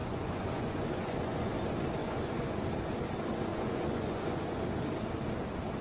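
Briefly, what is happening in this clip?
Ride-on miniature railway train running steadily along its track, a continuous rumble of wheels and drive heard from aboard.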